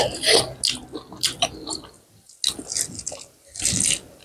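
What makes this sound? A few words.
chewing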